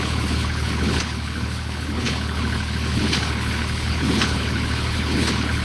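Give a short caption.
Tractor engine running steadily while pulling a Case 230 small square baler through hay.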